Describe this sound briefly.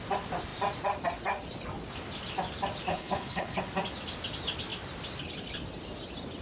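A hen giving a quick run of short alarm clucks.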